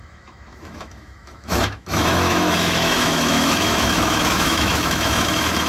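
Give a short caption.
Reciprocating saw (Sawzall) cutting through a broken part of the car's front end behind the grille: a short blip of the saw.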